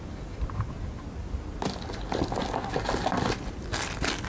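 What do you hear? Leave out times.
Handling noise from a plastic drone remote controller and its clip-on panel antennas: scattered light clicks and rubbing.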